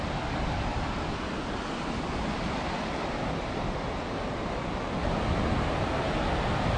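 Mountain creek rushing in whitewater rapids over rocks and fallen logs: a steady, loud rush of water.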